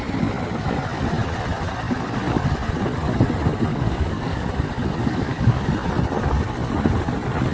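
Sea waves breaking and washing up a sandy beach, with wind blowing across the microphone, a constant uneven rushing noise with no pitched tone in it.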